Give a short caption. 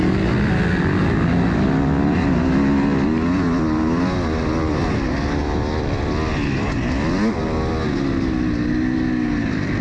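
Motocross dirt bike engine heard on board while racing, revving up and dropping back over and over as the rider opens and closes the throttle.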